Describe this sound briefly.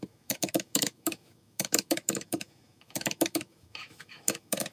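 Keys of a plastic desktop calculator being pressed in quick, irregular clusters of clicks with long-nailed fingertips, as a column of bill amounts is keyed in and totalled.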